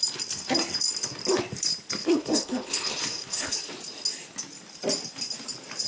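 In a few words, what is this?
dog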